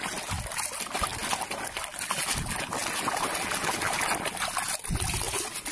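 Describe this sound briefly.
Plastic toy excavator being swished and scrubbed by hand in muddy water.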